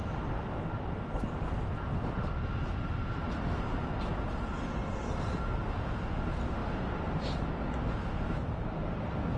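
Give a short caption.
Steady city traffic rumble under an elevated highway.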